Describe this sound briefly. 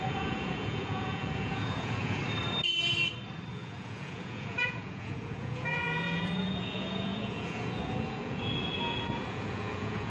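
Busy street traffic with many short vehicle horn toots sounding again and again over a steady rumble of engines.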